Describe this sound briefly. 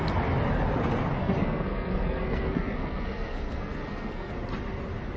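A car passing at close range in a narrow street.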